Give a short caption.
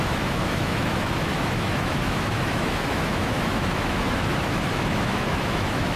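Rushing floodwater on a street, with water surging up out of an overflowing drain: a steady, loud rush.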